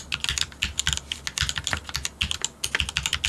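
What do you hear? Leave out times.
Typing on a custom 60% mechanical keyboard: lubed Gateron Black Ink linear switches on a brass plate in a frosted acrylic Tofu case, with XDA keycaps.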